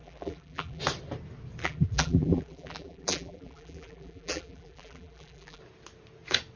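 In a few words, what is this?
slime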